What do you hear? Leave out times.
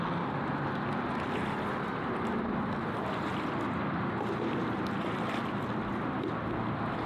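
Farmyard ambience with poultry: a steady outdoor hiss with a few short calls and brief sounds from geese, ducks and a turkey, scattered through it.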